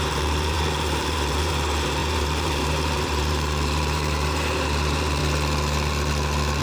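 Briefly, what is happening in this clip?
Farm tractor's diesel engine pulling a loaded sugarcane trailer.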